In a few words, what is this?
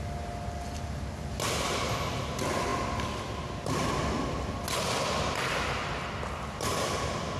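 badminton racket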